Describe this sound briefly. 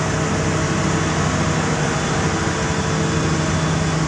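Airport ramp machinery around a parked airliner running in a steady loud drone.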